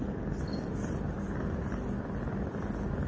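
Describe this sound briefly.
Domestic tabby kitten purring loudly and steadily while it licks and bites a hand.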